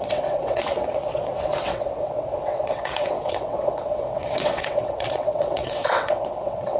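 Clear plastic bags holding model-kit sprues crinkling in gloved hands, in several short rustles, with one sharp click near the end. A steady faint hum runs underneath.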